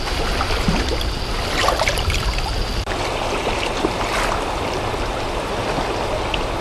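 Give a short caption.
Flowing water of a river running high in flood, a steady rushing noise.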